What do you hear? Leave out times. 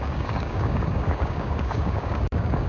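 Wind rushing over the microphone of a moving motorbike, with the ride's low road and engine rumble underneath. Several louder gusts swell up along the way.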